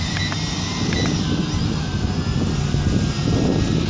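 Gusting wind buffeting the microphone, with the thin steady whine of the Tarantula X6 hexacopter's motors and propellers flying overhead above it.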